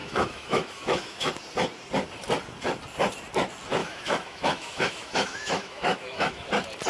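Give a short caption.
Steam locomotive working a train.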